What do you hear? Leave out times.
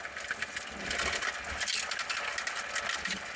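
Hands handling installation materials, most likely the interconnect wire being fed through the wall: a string of irregular clicks, taps and rustles.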